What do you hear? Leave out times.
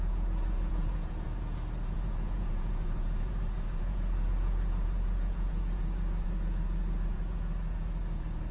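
2003 Porsche Boxster's freshly serviced and reinstalled flat-six engine running with a steady low hum that swells slightly a couple of times.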